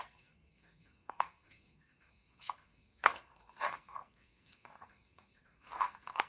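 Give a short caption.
Short, irregular scrapes and scratches of a small hand tool and needle file trimming a 3D-printed plastic gear and axle, cleaning the spread-out first layer off the part.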